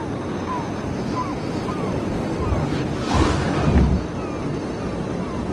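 Hushed, muffled room ambience with a faint chirp repeating about every two-thirds of a second through the first half, and a short rush of noise with a low rumble about three seconds in.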